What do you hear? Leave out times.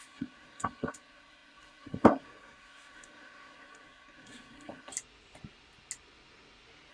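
LEGO bricks being pressed together and handled on a model car: scattered sharp plastic clicks and knocks, several louder snaps among many faint ticks.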